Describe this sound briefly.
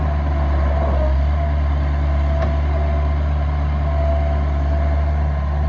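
Bobcat 753 skid steer's diesel engine running steadily under load, with a steady high whine over it, while the machine drives and works gravel with its bucket.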